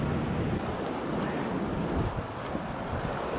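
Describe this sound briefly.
Whitewater rapids rushing over rock ledges, a loud steady wash of water.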